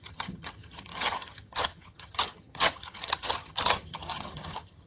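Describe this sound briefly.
Plastic pieces of a 5x5x5 Rubik's cube clicking and clacking as its layers are turned, in irregular runs of quick clicks with short pauses between.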